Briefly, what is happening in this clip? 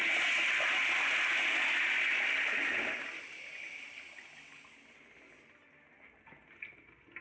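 Commercial toilet flushed by its flushometer valve.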